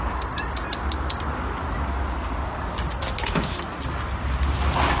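Dry cat kibble clicking and rattling in quick irregular taps against a plastic puzzle-feeder toy.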